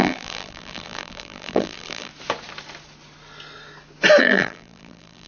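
A man coughing: a loud cough right at the start and another about four seconds in, with a few smaller throat sounds between.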